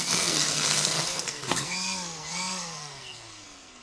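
Makita DUR187LZ 18V brushless cordless line trimmer running at high speed, its nylon line whipping through weeds with a steady whine and hiss. About a second and a half in the pitch dips, rises briefly twice, then falls away in a long glide as the cutting head winds down off the trigger.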